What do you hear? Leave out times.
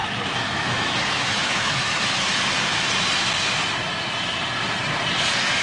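Canadian-built, oil-fired steam locomotive hauling a goods train and hissing steam in two long surges.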